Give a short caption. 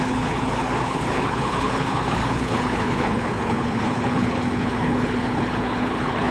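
NovaBus RTS transit bus with a Detroit Diesel Series 50 diesel idling.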